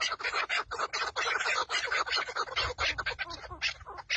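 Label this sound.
partridge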